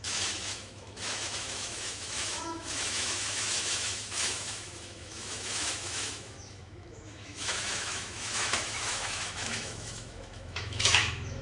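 A plastic bag rustling and dry eggshells shifting inside it as it is handled, with a louder knock of the plastic blender jar near the end. The blender is not running.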